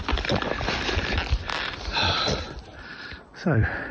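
Footsteps crunching irregularly on the loose rock and gravel of a rocky trail, with a hiker's breathing.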